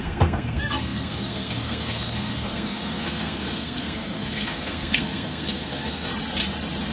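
Kitchen tap running, water pouring steadily into the sink; it is turned on suddenly about half a second in.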